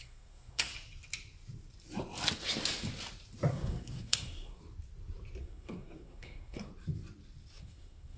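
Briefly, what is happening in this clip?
Scattered light metallic clicks and scraping from a brake caliper piston wind-back tool being turned and handled against a rear brake caliper, as the piston is wound back into its bore.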